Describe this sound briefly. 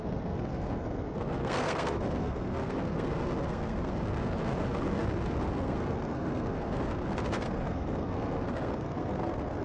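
Loud wind buffeting the microphone of a moving car, over steady road and engine noise.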